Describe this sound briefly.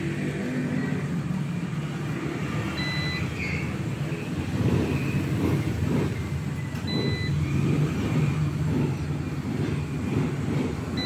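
Epson ink-tank inkjet printer printing a test page.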